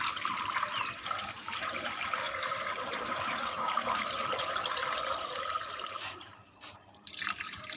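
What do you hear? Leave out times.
Water trickling from a small terracotta-pot tabletop fountain, spilling over the clay lip onto pebbles.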